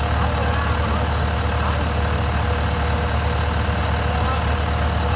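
Kubota DC-105X combine harvester's diesel engine running steadily at an even low hum.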